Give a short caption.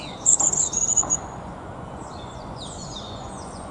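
European robin singing.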